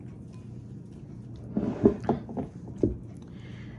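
A person sipping juice through a plastic straw: a few short slurps about two seconds in, then a single soft knock.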